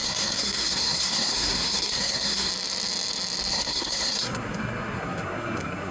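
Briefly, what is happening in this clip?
Manual lathe running with a steady hum while a single-point tool cuts threads into a brass bolt.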